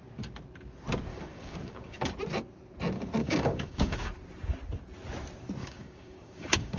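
Fabric-covered foam mattress being folded and shifted by hand: irregular rustling and soft thumps, with two sharp knocks near the end.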